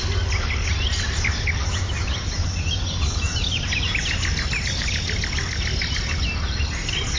Chindrieux, France - Forêt foisonnante
La vie foisonnante de la forêt de Chautagne, oiseaux, grenouilles, insectes le matin.